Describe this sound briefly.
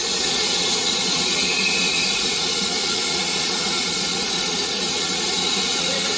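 Steam hissing steadily from a BR Standard Class 4 2-6-4 tank locomotive standing at rest.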